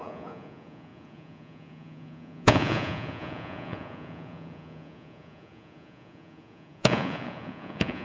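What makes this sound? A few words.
fireworks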